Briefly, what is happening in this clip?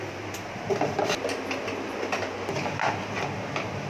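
Rubbing and handling noise on the phone microphone.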